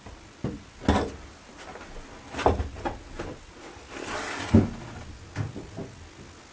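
An old boot being handled on dusty wooden attic floorboards: several dull knocks as it is picked up, set down and turned over, with a brief scrape shortly before the loudest knock.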